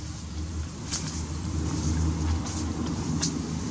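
A steady low motor-like hum runs underneath, with a few sharp crackling clicks, the sound of a plastic food tray being handled.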